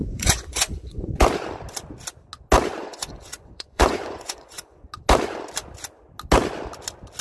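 Dickinson XX3D-M2 12-gauge pump-action shotgun fired five times, about a second and a quarter apart. Between the shots, and once more after the last, come the quicker double clacks of the pump being racked to chamber the next shell.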